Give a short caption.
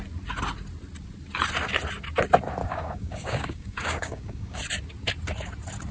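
Pages of a photo book being turned by hand: faint paper swishes and rustles.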